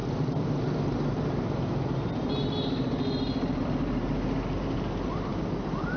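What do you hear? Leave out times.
City street traffic: buses, cars and motorbikes running past.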